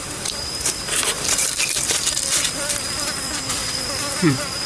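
A steady high-pitched insect drone, with scattered clicks and taps of hands and a cleaver handling raw salmon fillets on ice. About four seconds in, a short low sound slides down in pitch and is the loudest moment.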